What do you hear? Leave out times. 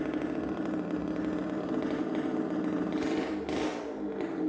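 Motorcycle engines running at steady high revs inside a wooden wall-of-death drum, as the bikes circle the vertical wall.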